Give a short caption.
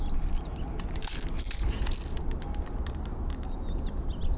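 Close handling noise from fingers rubbing and tapping on the plastic grips and frame of a Toystar M1911A1 airsoft pistol: a run of small clicks and scrapes.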